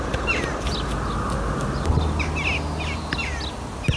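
A football is kicked hard once near the end, a sharp thump, with a fainter thud about two seconds in. Birds chirp throughout over a low wind rumble on the microphone.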